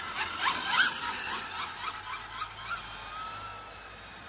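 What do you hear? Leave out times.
Radio-controlled racing car going past on the track.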